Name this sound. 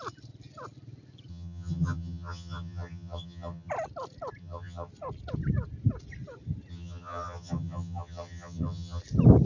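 francolin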